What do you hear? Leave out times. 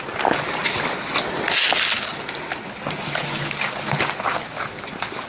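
Footsteps and brushing through pine-forest undergrowth: irregular crackles and snaps of twigs and dry branches.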